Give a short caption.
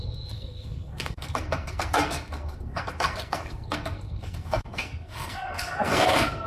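Hand scraper spreading and smoothing thick stone adhesive over a granite slab.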